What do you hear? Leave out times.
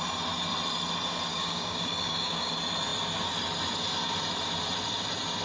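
Large engine lathe running while a boring bar cuts steel inside a thick cylinder-head blank: a steady machining noise with a held whine.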